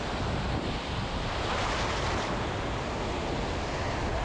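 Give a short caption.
Wind rumbling on the microphone over the wash of surf on the shore.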